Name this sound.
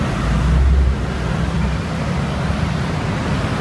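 traffic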